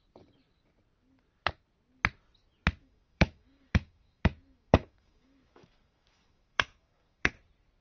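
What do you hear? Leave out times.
A hammer driving small wooden stakes into garden soil beside a wooden edging board.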